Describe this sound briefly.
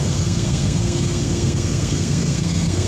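Steady low outdoor rumble.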